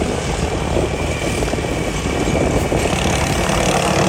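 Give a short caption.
Bucyrus-Erie 50-B steam shovel working: its steam engines run with irregular mechanical clanking as it swings the boom and digs into a dirt pile.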